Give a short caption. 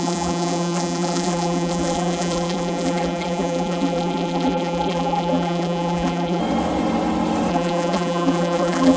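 Interior running noise of an SMRT C151 metro train travelling along the track.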